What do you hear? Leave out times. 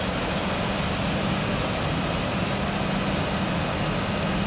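Steady drone of sugar-mill machinery, with a low hum and a thin high whine, while an Orenstein & Koppel fireless steam locomotive runs slowly on narrow-gauge track. A short hiss rises over the drone several times.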